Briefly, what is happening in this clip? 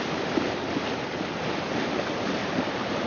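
Steady rush of sea water and wind past a sailboat under way, with wind on the microphone.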